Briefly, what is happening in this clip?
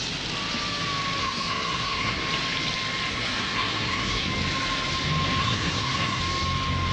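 Printing-plate machinery running.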